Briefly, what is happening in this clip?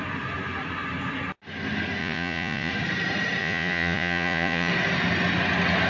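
Yanmar YH850 rice combine harvester running while harvesting, a loud steady mechanical drone.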